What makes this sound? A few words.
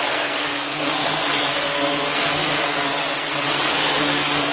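multirotor drone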